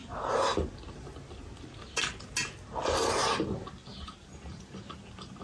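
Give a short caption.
Eating by hand from a stainless-steel bowl: fingers mix rice and chicken curry against the metal with scattered light clicks, along with chewing.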